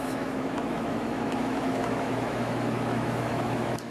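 Steady machine hum and whir with a low droning tone.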